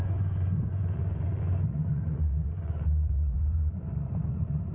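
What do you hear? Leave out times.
Adventure motorcycle's engine running under way on a dirt track, with a heavy low rumble throughout.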